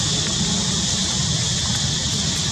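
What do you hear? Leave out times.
Steady outdoor background noise: an even high hiss over a low rumble, with a few faint sharp clicks.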